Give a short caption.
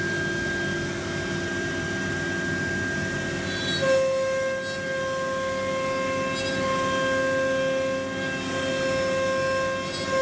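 Techno HD CNC router spindle running at a steady high-pitched whine while cutting MDF, over a steady rush of dust-collection noise.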